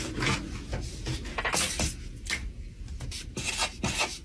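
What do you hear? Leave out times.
Felt-tip marker writing on paper in many short scratchy strokes, with some handling of the paper.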